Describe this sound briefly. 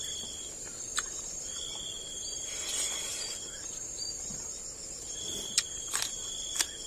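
Insects calling.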